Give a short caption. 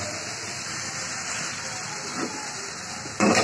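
Chicken feet and spice paste sizzling steadily in a kadai.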